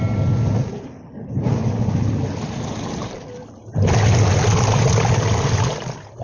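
Videocon semi-automatic washing machine running its wash cycle: the motor hums low while the pulsator churns and sloshes water in the wash tub. It runs in stretches of about two seconds with short pauses between, as the wash action alternates direction.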